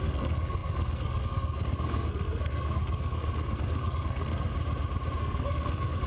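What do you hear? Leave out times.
Motorcycle engine idling steadily.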